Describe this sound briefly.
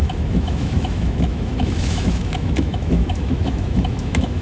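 Car driving through water and heavy hurricane rain, heard from inside the cabin: a steady low rumble of the car and its tyres on the flooded road.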